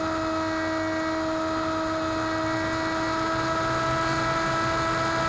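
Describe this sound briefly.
HobbyKing Bixler glider's electric pusher motor and propeller, heard from on board: wind rush with a faint motor tone.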